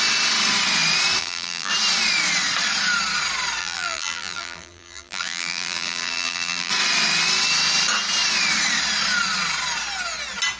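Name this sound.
hydraulic punch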